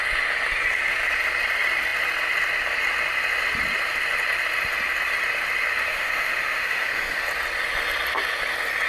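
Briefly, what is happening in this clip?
Beans rattle into the hopper of an Option-O P64 single-dose flat-burr grinder.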